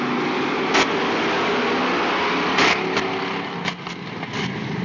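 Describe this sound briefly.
Several dirt-track stock car engines running together at racing speed, a layered, steady engine drone.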